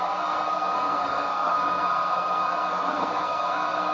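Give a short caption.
iKier 70-watt diode laser engraver cutting a wooden sign.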